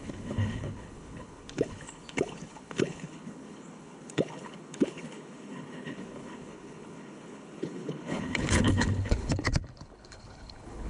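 Fishing gear handled in a small boat: five sharp knocks spaced about half a second to a second apart. About seven and a half seconds in, a burst of rustling and rapid clicks as a spinning rod is swung out.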